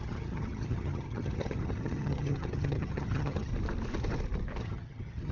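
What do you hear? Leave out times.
Mountain bike descending a dirt trail at speed: wind buffeting the microphone and tyres rumbling over the dirt, with frequent short rattles and clicks from the bike over bumps.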